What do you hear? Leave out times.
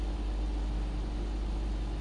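Steady low electric hum of a running aquarium filter pump, heard close to the tank.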